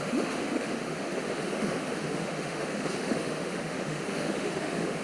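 Steady rush of flowing river water, an even wash with no breaks.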